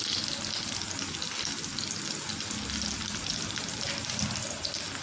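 Potato and chicken cutlets shallow-frying in hot oil in a pan: a steady sizzle with many small crackles and pops.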